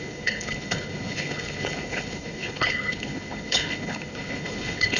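A few light, sharp clicks of cutlery against a plate, scattered over an otherwise near-silent room.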